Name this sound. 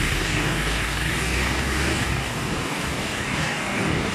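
truck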